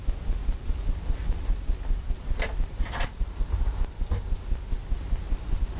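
Oil brush scrubbing and dabbing on a stretched canvas on an easel, a fast uneven low thumping of about three to five beats a second, with a few sharper clicks in the middle.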